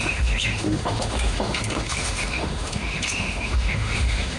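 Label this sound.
birds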